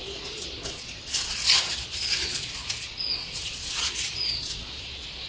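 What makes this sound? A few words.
potato crisps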